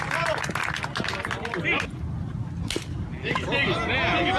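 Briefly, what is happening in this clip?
Players and spectators at a baseball game calling out and shouting, with scattered claps.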